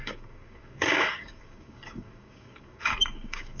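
One sharp knock about a second in, with a short ringing tail, then a few lighter clicks and taps near the end: hard metal and plastic items being set down and shifted on a workbench as a heavy test fixture is moved around.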